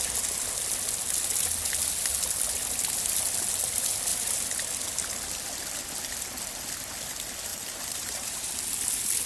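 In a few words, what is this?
fountain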